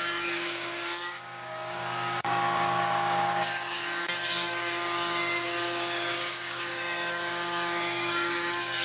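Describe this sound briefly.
A spindle moulder cutting a profile along the edge of a hardwood board as a wheeled power feeder pushes it through.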